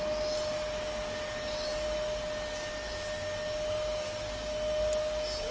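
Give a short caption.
A steady mechanical whir with one constant high-pitched hum running through it.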